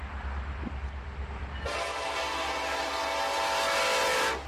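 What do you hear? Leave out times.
Norfolk Southern diesel locomotive's air horn sounding for the grade crossing.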